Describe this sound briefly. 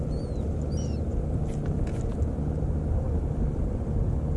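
Boat motor running with a steady low hum, with a few faint clicks over it.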